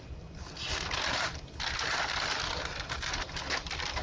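Paper rustling as the pages of a spiral-bound notebook are handled and turned, in two bursts, the second longer.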